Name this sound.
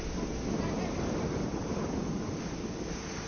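fire hose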